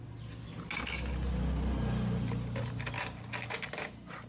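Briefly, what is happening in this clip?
Plastic Lego bricks clicking and clattering as a small hand rummages through a box full of them, many quick irregular clicks.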